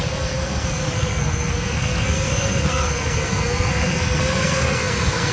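ZMR 250 racing quadcopter's brushless motors (2205, 2300 kV) and propellers whining steadily as it descends to land, the pitch wavering slightly with the throttle.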